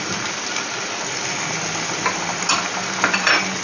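Chopped vegetables frying in a non-stick pan, a steady sizzle, with a few light clicks of a utensil against a dish about two thirds of the way in.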